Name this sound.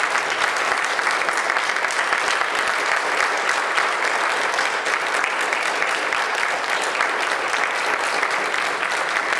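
applause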